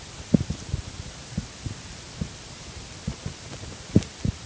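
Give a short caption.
A person's heartbeat: soft, low thumps, several of them in close pairs, over a faint steady hum.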